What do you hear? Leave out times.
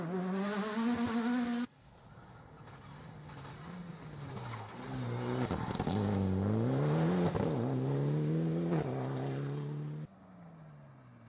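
Rally cars taking a tight hairpin one after another: their engines rev hard, drop off and climb again through the gears.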